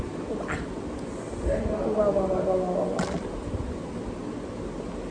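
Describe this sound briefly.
A few sharp crinkles and clicks of a plastic ketchup sachet being handled and squeezed.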